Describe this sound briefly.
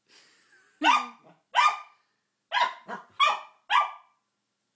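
Small dog barking in quick runs of three to five barks with short pauses between, barking at a new squeaky toy it is trying to make work.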